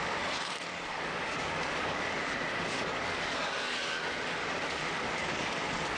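Steady road noise inside a moving car: tyres on asphalt and the engine running at cruising speed, heard through the cabin.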